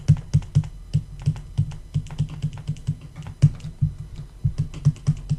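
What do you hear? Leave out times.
Stylus tapping and clicking against a tablet screen during handwriting.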